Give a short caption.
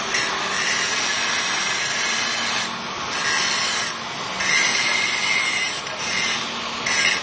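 Handheld angle grinder grinding metal: a continuous harsh grinding screech with a high edge that dips briefly a few times and comes back.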